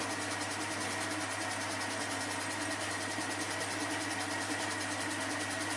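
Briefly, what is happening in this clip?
Small Chinese metal lathe running steadily at about 600 RPM while a TCMT carbide insert turns the chrome plating off a steel bar under power feed: a constant motor and gear hum.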